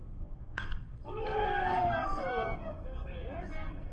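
A single sharp ping of a metal baseball bat striking the ball, ringing briefly, followed by several people shouting over one another for about a second and a half.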